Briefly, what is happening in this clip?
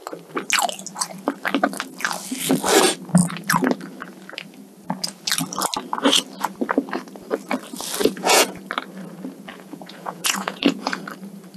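Close-miked chewing and biting of soft matcha cheesecake: wet mouth sounds with many short, sharp clicks at an uneven pace.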